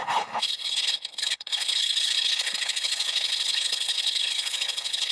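Wood rasp scraping along the edge of a pallet board in rapid back-and-forth strokes, rounding the edge over; a harsh, hissy rasping that dips briefly about one and a half seconds in.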